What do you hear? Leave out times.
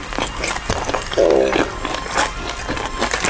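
Close-miked chewing of a crispy pan-fried dumpling: a steady run of small wet crunches and mouth clicks.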